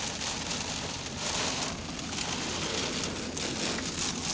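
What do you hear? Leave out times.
Heavy rain drumming steadily on the car's roof and windshield, heard from inside the cabin while driving through a thunderstorm's downpour.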